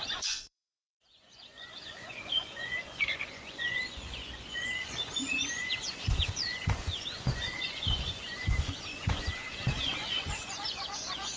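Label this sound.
birds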